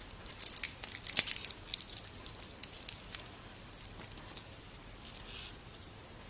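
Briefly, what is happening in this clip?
Hands handling a paper watch hang tag and a stainless steel watch bracelet while working the tag's string loose.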